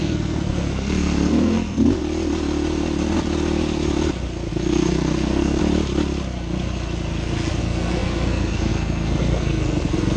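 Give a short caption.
Yamaha dirt bike engine revving hard on a trail ride, its pitch rising and falling again and again as the throttle opens and closes, with occasional knocks over bumps.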